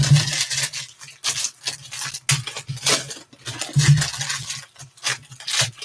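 Foil trading-card pack wrappers crinkling and tearing as the packs are ripped open by hand, in irregular bursts of crackle.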